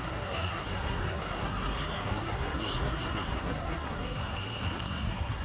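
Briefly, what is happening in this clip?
A truck engine running steadily, with crowd voices over it.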